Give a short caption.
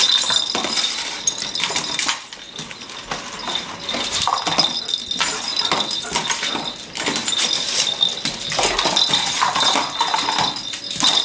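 Plastic cat track-ball toy clattering and rattling as a corgi noses it and shoves it across a wooden floor, with many sharp clicks and knocks in uneven bursts, along with the dog's own noises.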